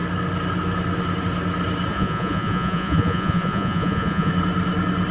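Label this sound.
boat engine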